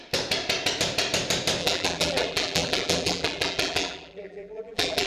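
Paintball markers firing in rapid strings, about eight shots a second, with a short break about four seconds in before the firing starts again near the end.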